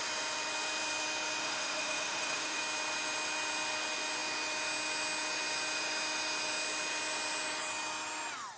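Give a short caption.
WOW embossing heat gun blowing steadily while it melts embossing powder on a card.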